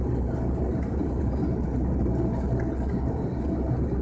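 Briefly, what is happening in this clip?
Cabin noise inside a Bombardier Dash 8-100 turboprop in flight: the steady drone of its engines and propellers, a low rumble with one constant hum above it.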